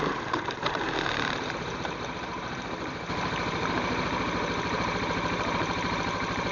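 ATV engine idling steadily, with a couple of sharp clicks about half a second in.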